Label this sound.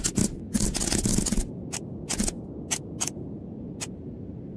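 keyboard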